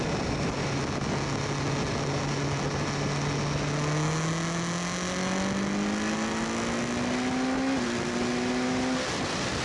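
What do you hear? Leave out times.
BMW S1000R inline-four engine running under way with heavy wind rush on the microphone. The engine note holds steady.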